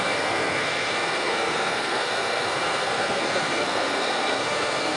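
Handheld electric heat gun running steadily: an even rush of blown air with a steady high whine from its fan motor.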